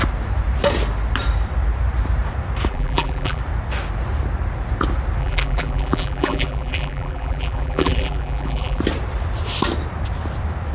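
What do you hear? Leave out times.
Tennis balls being struck by rackets and bouncing on a hard court.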